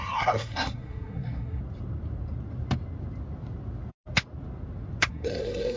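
Steady low rumble of a car interior, broken by a few sharp clicks, then a steady telephone tone that starts about five and a half seconds in and holds for over a second, heard from a call on speakerphone.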